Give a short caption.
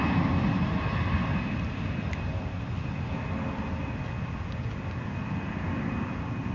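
Bombardier Challenger CL60 business jet's twin rear-mounted turbofans at takeoff power through the takeoff roll and climb-out.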